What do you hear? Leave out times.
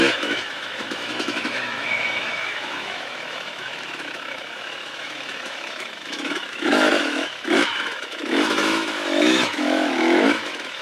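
Dirt bike engine revving up in many short bursts as the throttle is worked on and off, dropping back between them, with a quieter stretch early on. Knocks and rattles from the bike running over rough trail come through now and then.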